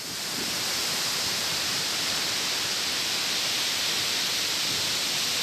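Salto Cavalcanti waterfall and the rapids below it on the Rio das Cinzas: a steady, dense rush of falling water that grows a little louder about half a second in.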